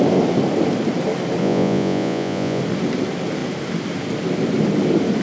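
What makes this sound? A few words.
thunder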